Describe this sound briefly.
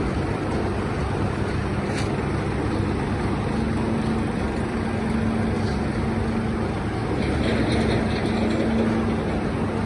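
Steady low drone of diesel tractor engines and the cane-unloading machinery running while the hydraulic ramp tilts a loaded tractor-trolley.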